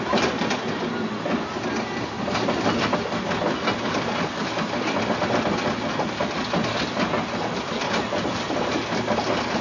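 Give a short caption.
Vekoma/Caripro monorail car running along its elevated rail: a steady rolling rattle from the wheels on the track, with many small clicks.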